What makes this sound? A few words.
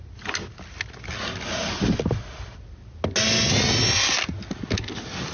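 cordless drill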